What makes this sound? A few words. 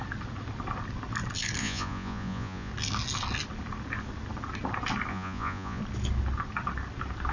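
spatula scraping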